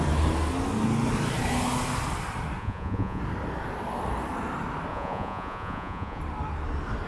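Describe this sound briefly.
City street traffic.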